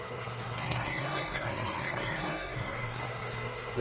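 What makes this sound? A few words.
bell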